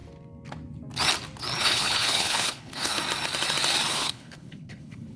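Cordless drill-driver backing out the screws that hold the black plastic cover on a shower valve body. It runs in three bursts, a short one and then two longer ones, its whine rising and dipping in pitch.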